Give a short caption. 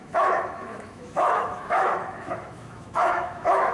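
A German shepherd barking at a helper in the hide, a hold-and-bark guarding the decoy in a protection exercise.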